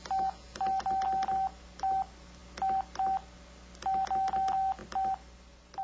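IM-U130 mobile phone's key tones: about a dozen short beeps, all at one pitch and each led by a faint click, as the menu keys are pressed, some coming in quick runs of three or four.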